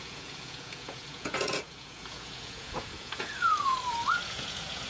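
Meat sizzling in a discada disc (cowboy wok) as it is stirred, with a clatter of a metal utensil against the disc about one and a half seconds in. Near the end, a whistled note slides down and then quickly back up.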